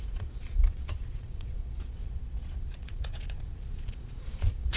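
Baseball trading cards being flicked and shuffled through by hand, small soft clicks of card edges against one another, with a brief louder crinkle of a foil pack wrapper near the end.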